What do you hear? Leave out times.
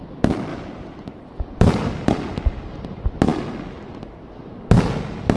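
Fireworks display.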